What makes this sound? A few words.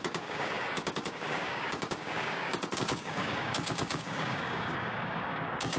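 machine gun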